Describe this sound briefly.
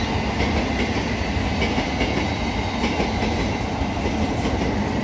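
Eastern Railway EMU electric local train running past on the rails.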